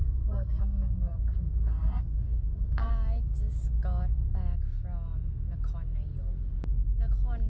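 A woman talking inside a moving car, over the steady low rumble of the car's engine and road noise in the cabin. A brief click about six and a half seconds in.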